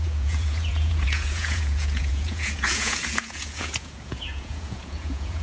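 Rustling and scraping of a person clambering on a papaya tree trunk, with two louder rustles in the middle, over a steady low rumble.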